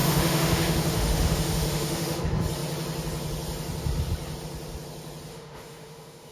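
Steady machine hum with a hiss, fading out gradually over several seconds, with a couple of low thumps partway through.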